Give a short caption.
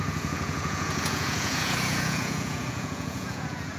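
Small motor-vehicle engine running with a steady, rapid low pulse, in street traffic.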